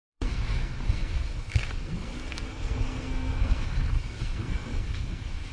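Jet ski running at speed across open water, starting about half a second in. Its engine note rises a couple of times with the throttle under heavy wind buffeting on the microphone and rushing, splashing water.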